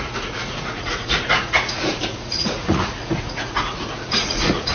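A large shaggy dog panting in quick, irregular breaths at close range.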